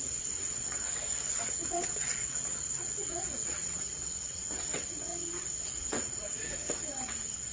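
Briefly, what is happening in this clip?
Crickets chirring steadily in the night, a continuous high-pitched trill that is the loudest sound throughout. A kitten mews a few times over it.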